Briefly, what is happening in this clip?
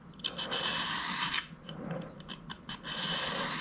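A brazed carbide tool bit rubbed by hand on an abrasive stone to touch up its edges. It makes several rasping strokes.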